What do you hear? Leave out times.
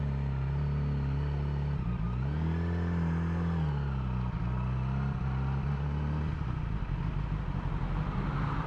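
Yamaha R6 inline-four motorcycle engine heard from the saddle while riding.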